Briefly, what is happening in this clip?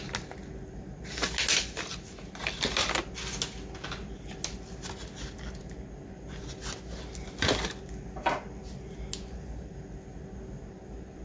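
Plastic-wrapped cosmetic packages and tissue paper rustling, crinkling and clicking as they are handled and fitted into a cardboard box.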